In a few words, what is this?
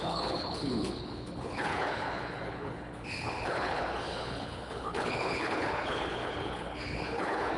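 squash ball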